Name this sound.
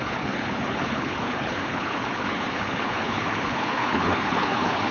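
traffic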